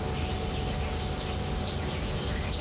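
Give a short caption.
Water running steadily, an even rushing hiss with a low steady hum beneath it.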